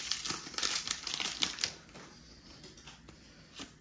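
Foil wrapper of a Pokémon booster pack crinkling and tearing as it is opened by hand: a run of crackles for about two seconds, then only faint handling sounds.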